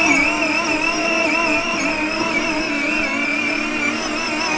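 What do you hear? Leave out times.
Battery-powered Mercedes-AMG ride-on toy car driving across grass, its electric drive whining.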